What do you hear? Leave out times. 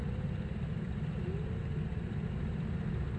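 Motor scooters idling at a red light with a steady low engine rumble.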